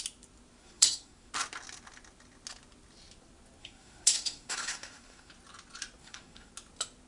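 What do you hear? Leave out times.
Scattered light clicks and clacks of boiled cockle shells and a metal spoon as the cockles are twisted open and shelled.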